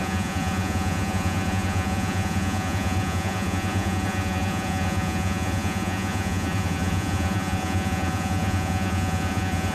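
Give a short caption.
Miele front-loading washing machine spinning its drum at a steady speed with an off-balance load: a constant low rumble with a steady motor whine on top, holding even throughout.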